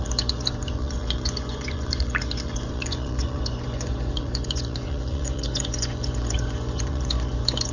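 Aquarium water dripping and trickling in quick, irregular small drips, over a steady low hum.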